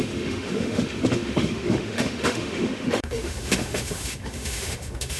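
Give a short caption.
Train running on the rails with rapid wheel clatter.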